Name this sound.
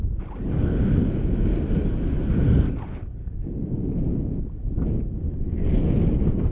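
wind noise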